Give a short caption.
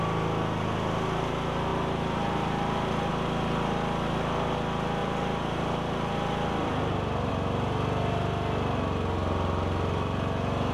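Kohler Courage engine of a 2010 Troy-Bilt Bronco lawn tractor running steadily, with the mower deck turning.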